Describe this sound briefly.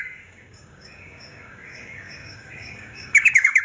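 Yellow-vented bulbul (trucuk) calling.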